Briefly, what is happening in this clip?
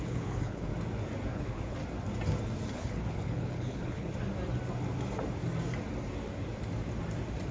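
Steady rushing noise with a low hum at a teppanyaki griddle station, typical of the extractor hood running over the hot plate.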